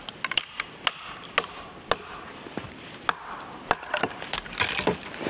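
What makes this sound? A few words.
mallet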